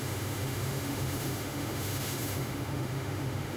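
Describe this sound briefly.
Chinese kale (kailan) stir-frying in a nonstick wok, sizzling under a steady low hum. A few sharp clicks of the spatula against the pan come through.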